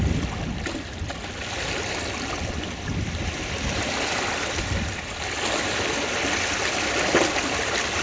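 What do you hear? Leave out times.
Shallow sea water lapping and trickling around a wooden wave-energy float model rocking in the shallows, with a few brief low rumbles.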